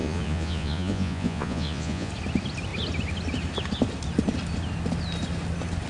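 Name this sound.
horse hooves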